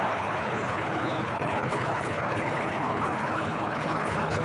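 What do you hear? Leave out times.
Twin-engine propeller aircraft on approach to land, its engines throttled back.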